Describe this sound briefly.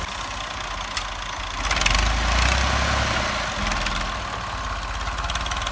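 Massey Ferguson 135 tractor engine running steadily under load while pulling a disc plough through the soil, with a few sharp clicks.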